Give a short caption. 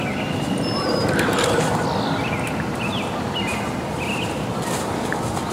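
Footsteps crunching through dry leaf litter as a person walks closer, with small birds chirping repeatedly in the background.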